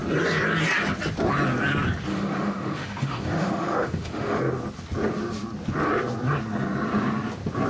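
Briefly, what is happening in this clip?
Five-week-old bandog puppies nursing at their mother, making a busy, irregular stream of short cries, whimpers and grunts.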